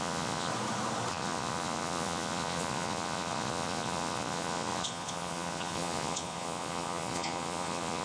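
Hot oil sizzling steadily in a cast-iron skillet as battered pieces fry, with a few light clicks of utensils against the pan.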